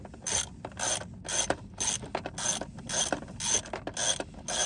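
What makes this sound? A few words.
ratchet wrench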